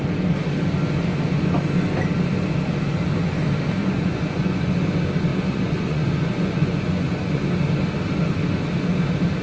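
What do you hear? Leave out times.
Steady low hum with a faint sizzle of chicken frying in a wok, and a few light taps of a spatula against the wok early on.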